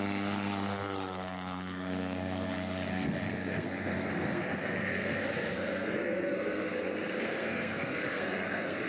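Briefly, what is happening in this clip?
Diesel bus engines running as buses drive past.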